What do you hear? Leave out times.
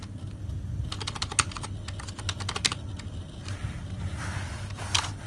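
Computer keyboard keys tapped in short runs of clicks, with a steady low hum underneath.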